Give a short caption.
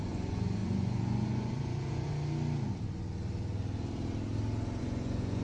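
Ford 302 V8 in a 1971 F100 pickup accelerating, heard from inside the cab.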